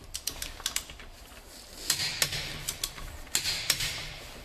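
Socket ratchet wrench on a wheel bolt, clicking as its handle is swung back and forth, in three short runs of sharp clicks.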